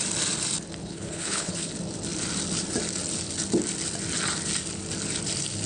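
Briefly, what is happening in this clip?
Plastic-gloved hand kneading and squeezing mashed steamed tofu with chopped vegetables in a glass bowl: a steady wet squishing and crackling of glove and food.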